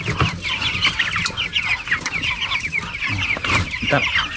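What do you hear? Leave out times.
A flock of native chickens clucking and calling together, many short high-pitched calls overlapping without a break.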